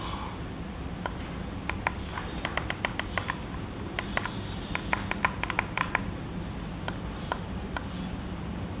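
Push buttons on a Leaf e-bike LCD display clicking as a thumb presses them repeatedly, in two quick runs of several clicks a second with a few single clicks between, over a low steady hum.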